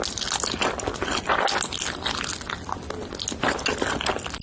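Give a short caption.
Mouth sounds of eating thick noodles and a large sausage.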